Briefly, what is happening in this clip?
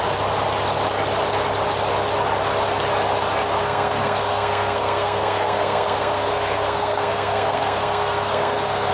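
Steady splashing and bubbling of water in a tarpaulin koi pond, from the pump's water return and the aeration, with a steady low hum underneath.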